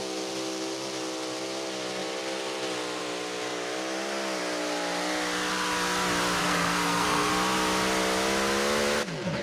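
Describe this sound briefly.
Mini rod pulling tractor's engine screaming at full throttle as it pulls the sled down the track.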